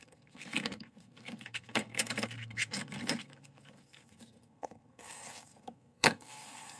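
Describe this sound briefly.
Small metal block-plane parts clinking and tapping as they are handled and set down, a few sharp clicks at a time.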